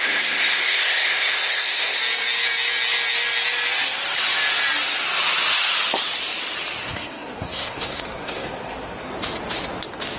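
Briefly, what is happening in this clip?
MIG welding on steel.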